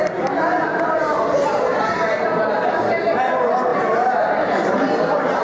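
Many voices talking at once in a large, reverberant hall: steady crowd chatter.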